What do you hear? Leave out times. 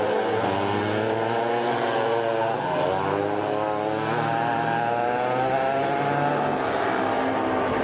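Several vintage go-kart engines racing together, their pitches rising and falling as the karts brake and accelerate.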